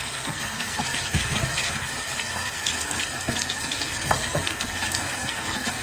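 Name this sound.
faucet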